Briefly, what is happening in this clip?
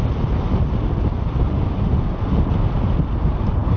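Steady wind buffeting on a hood-mounted camera's microphone over the road and engine noise of a 2014 Ford Mustang GT with its 5.0 V8, cruising at a steady speed.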